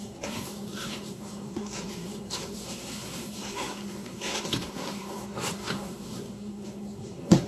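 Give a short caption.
Light clicks and scrapes of wooden craft sticks and plastic paint cups being handled, over a steady low hum.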